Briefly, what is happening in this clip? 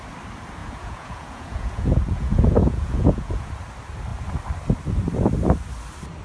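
Wind buffeting the microphone over a low steady rumble.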